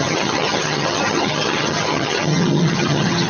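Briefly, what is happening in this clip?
Steady rain falling on roof tiles, an even, dense hiss and patter.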